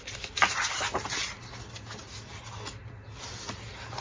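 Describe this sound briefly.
Pages of a thick, stiff-papered album booklet being turned and handled: repeated paper rustles and flaps.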